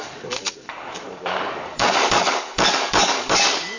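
A fast string of pistol shots beginning about halfway through, with steel popper targets ringing as they are hit.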